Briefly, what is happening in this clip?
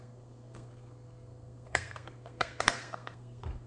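Kitchen work sounds over a steady low hum: a few light clicks.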